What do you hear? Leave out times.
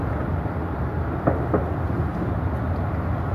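A steady low rumble with several short light knocks or clicks scattered through it.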